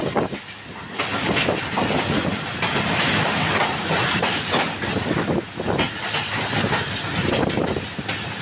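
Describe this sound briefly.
Passenger train coaches rolling along the track, wheels clattering irregularly over rail joints and points, heard from an open coach doorway with a steady rushing noise.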